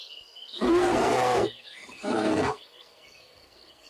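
Brown bear roaring twice: a long, loud roar about a second in and a shorter one about two and a half seconds in, with faint high chirps behind.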